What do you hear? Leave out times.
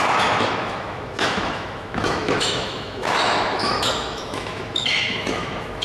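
Badminton rally.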